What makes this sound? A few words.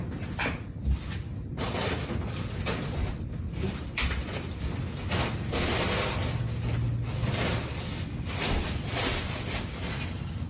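shrimp peeling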